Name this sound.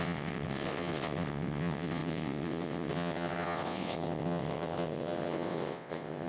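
rally car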